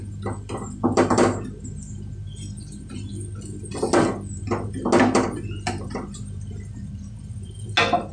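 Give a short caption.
Wooden spatula tapping and scraping against a nonstick frying pan while it presses an omelette's edges, in irregular knocks.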